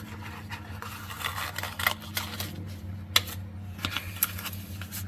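Cardboard packaging and a paper card being handled: scattered light rustles and clicks, a few sharper ones near the middle and near the end, over a steady low hum.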